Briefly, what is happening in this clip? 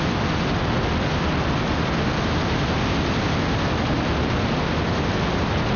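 Gyroplane in flight: a steady, loud rush of wind buffeting the microphone over the drone of the engine and rotor, with no change throughout.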